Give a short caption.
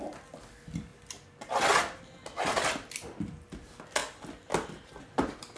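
Cardboard trading-card boxes being handled and set down on a table: a string of light knocks and taps.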